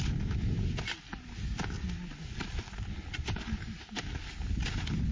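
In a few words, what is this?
footsteps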